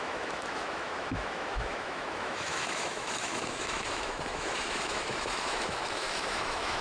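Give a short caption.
A small snowy creek running with a steady rushing hiss.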